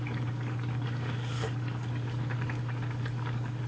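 A pot of kimchi jjigae bubbling at a boil, with many small pops and spatters over a steady low hum. A brief louder hiss comes about one and a half seconds in.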